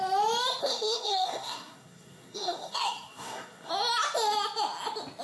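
A baby laughing hard in several long bouts, with a short break a little after one and a half seconds in.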